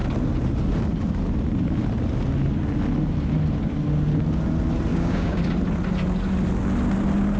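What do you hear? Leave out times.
BMW rallycross car's engine heard on board at racing speed, revving up and dropping back repeatedly through gear changes and corners.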